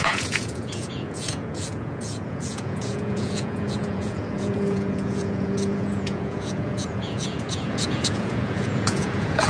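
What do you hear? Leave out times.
Steady background noise with scattered knocks and clicks.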